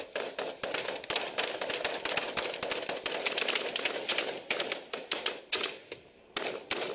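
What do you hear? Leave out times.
Rapid rifle fire from the security guards on a cargo ship, shots coming close together and overlapping in sustained volleys.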